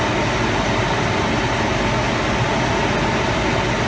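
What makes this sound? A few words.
boiling water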